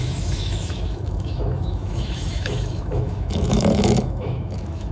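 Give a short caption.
Orange halves twisted and pressed on a glass hand juicer, with soft squishing and scraping of the peel and pulp against the glass ridges.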